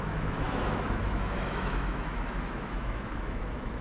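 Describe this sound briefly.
Steady city street traffic noise.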